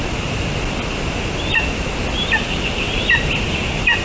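Lesser spotted eagle chick calling: a series of about five short, high calls, several of them dropping in pitch.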